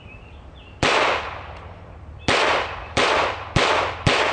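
Ruger Mark I .22 Long Rifle semi-automatic pistol firing five shots: one about a second in, then four in quick succession a little over half a second apart, each followed by a short trailing echo.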